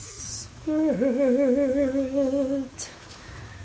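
A woman's voice holding one long hummed note for about two seconds, starting about a second in, its pitch wavering slightly. It is a drawn-out filler sound while she pauses mid-sentence. There is a brief rustle just before it.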